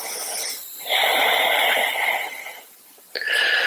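A yoga instructor's audible breathing, held in a standing pose: one long breath of about a second and a half, then a shorter one near the end.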